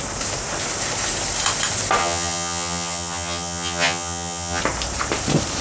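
A smoke alarm burning in open flames, its fire fed with potassium nitrate and sugar: a steady hiss with scattered sharp crackles and pops.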